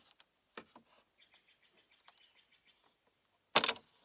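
Screwdriver prying at the plastic chrome grille trim on an R53 Mini Cooper S bumper: a small click about a second in and a loud plastic crack near the end. Faint bird chirps in between.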